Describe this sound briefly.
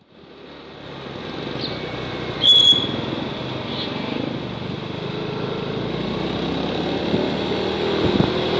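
Motorcycle being ridden in street traffic.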